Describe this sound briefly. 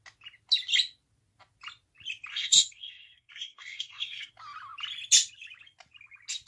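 Pet budgerigar chattering and warbling, with frequent sharp chirps.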